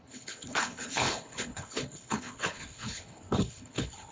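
Scattered scratches and short clicks of hands working at a stapled cardboard box to pry it open.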